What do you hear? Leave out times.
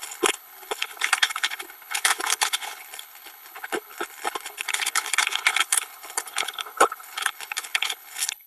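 Intermittent rustling and crinkling from something being handled, in short irregular bursts with quieter rustle between them.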